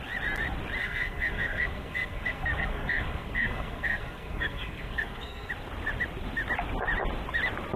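A bird calling with short, evenly repeated notes, about three a second, faint over the open water. A few knocks come near the end.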